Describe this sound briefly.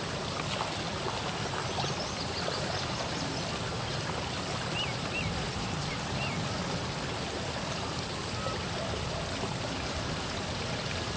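Steady rush of moving water, with a few faint, short high chirps now and then.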